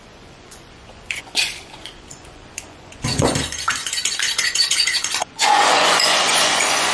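An egg cracked into a ceramic bowl with a few sharp clicks, then whisked briskly with a fork, clinking against the bowl. A couple of seconds from the end the beaten egg is poured into a hot frying pan and starts sizzling with a loud, steady hiss.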